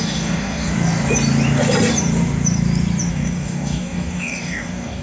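Small birds chirping with short high calls, over a low steady rumble that is strongest in the first few seconds and then fades.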